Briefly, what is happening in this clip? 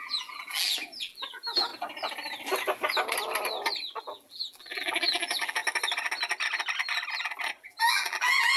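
Bantam chickens clucking and cackling in bouts.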